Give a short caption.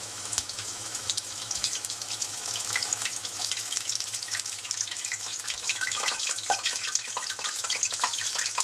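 Tempura frying in hot oil in a pot.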